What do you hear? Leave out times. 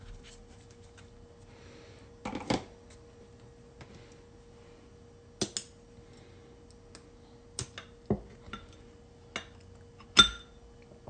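Kitchen handling sounds: scattered light clicks and knocks of toppings and utensils on a wooden cutting board.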